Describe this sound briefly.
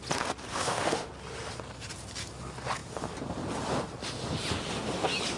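Footsteps crunching through snow at an irregular pace, with the rustle of dry branches being carried and handled.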